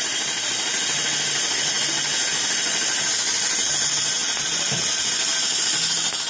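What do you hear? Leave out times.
Dental equipment in use in the patient's mouth, giving a steady high hiss throughout.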